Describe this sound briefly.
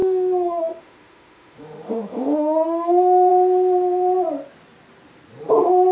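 A beagle howling, set off by a civil defense siren.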